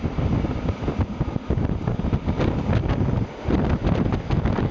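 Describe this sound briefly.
Wind buffeting the microphone of a camera held out of a moving train's open window, over the steady running noise of the train.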